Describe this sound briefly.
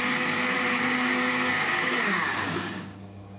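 Countertop blender running at a steady high speed, blending a liquid yogurt mix.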